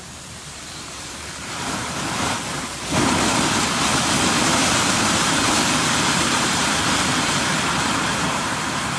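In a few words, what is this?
drilling rig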